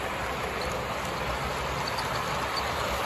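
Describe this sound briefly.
Model train running steadily past close by: a continuous whir of the locomotive's motor and its wheels rolling on the track.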